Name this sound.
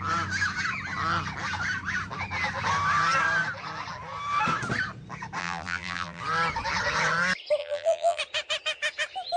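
gull flock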